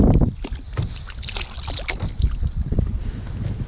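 Wind buffeting the microphone, heaviest in the first half second, over a hooked fish splashing at the water surface beside a kayak, with scattered small splashes and clicks.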